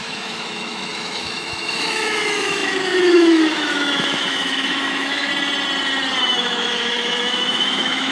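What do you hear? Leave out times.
Electric motor of a remote-controlled Harbor Freight truck-bed crane running under load as it lifts and swings a tandem kayak off a roof rack.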